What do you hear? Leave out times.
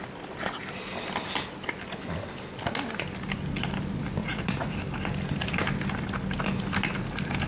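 Several cats eating from a plastic tub, chewing with many small, sharp crunches.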